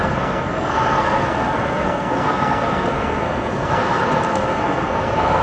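Steady city street noise from traffic, with a faint hum that swells and fades a few times.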